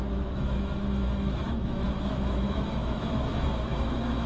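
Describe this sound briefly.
In-cabin sound of a VW Lupo GTI race car's 1.6-litre four-cylinder engine running hard at racing speed, a loud steady drone with heavy road and wind noise through the stripped cabin.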